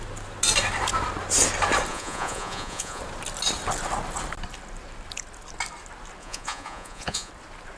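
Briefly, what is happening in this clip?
Eating noodles: wet chewing and slurping mouth sounds mixed with chopsticks clicking against a ceramic bowl as the noodles are stirred and picked up. The sounds are irregular, with several denser, louder bursts.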